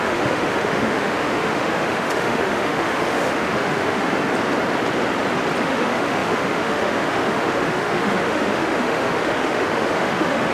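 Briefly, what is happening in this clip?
Shallow river running over rocks: a steady, even rush of water.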